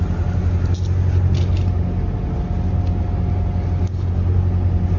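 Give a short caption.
A steady low engine drone.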